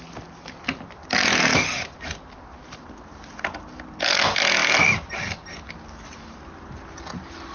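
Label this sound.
power drill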